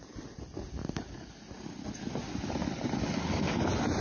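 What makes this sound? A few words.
sled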